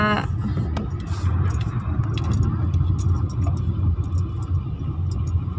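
Steady low rumble of a car being driven, heard from inside the cabin, with a few faint light ticks.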